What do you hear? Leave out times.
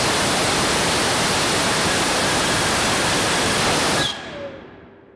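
Nitrous oxide hybrid rocket motor firing on a static test stand. It starts with a hiss carrying whistling tones.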